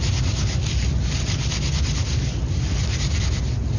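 Dry pine needles rustling steadily as they are rubbed and twisted between the hands into a tinder bundle.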